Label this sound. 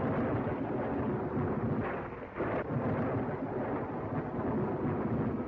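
rumble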